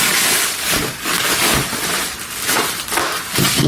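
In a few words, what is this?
bubble wrap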